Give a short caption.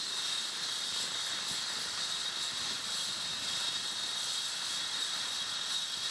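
Eurocopter EC135 trauma helicopter running on the ground with its main rotor turning. Its twin turboshaft engines give a steady high whine over the rotor and engine noise, holding at a constant pitch before lift-off.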